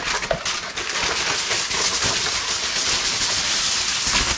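Heavy-duty aluminum foil crinkling and crackling steadily as a sheet is pulled off the roll and torn off against the box's serrated edge.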